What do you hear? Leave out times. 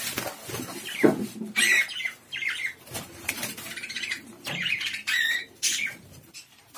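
Budgerigars flapping their wings and chirping in short scattered calls as they are caught by hand in a small wire cage, with rustling and knocks of the cage throughout.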